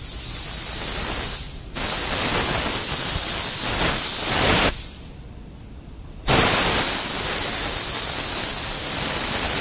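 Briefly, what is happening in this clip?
Compressed-air paint spray gun hissing as the colour coat is sprayed onto a car body.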